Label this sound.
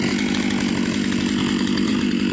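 chainsaw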